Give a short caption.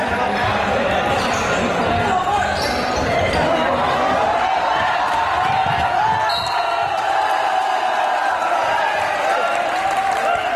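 Basketball game in a large sports hall: many overlapping voices of players and spectators shouting, over the thuds of a basketball bouncing on the wooden court and occasional short high squeaks.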